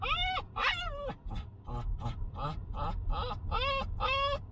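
A dog whining over and over, short high cries about two a second, each rising and then falling in pitch, the first few the loudest.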